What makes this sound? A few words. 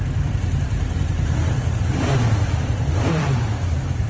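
motorcycle engine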